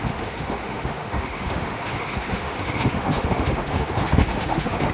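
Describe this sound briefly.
Motorbike engines running in the street traffic beside the stall, a steady engine hum that swells and fades as bikes come and go, with light high clicking on top.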